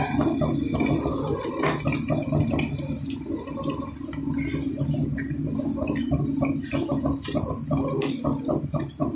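Marinated chicken pieces sizzling in hot oil and butter in a pan, with frequent irregular pops and crackles over a steady low hum.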